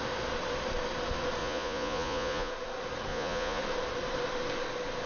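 Steady hum and rush of air from a running fan-driven blower, holding one constant tone.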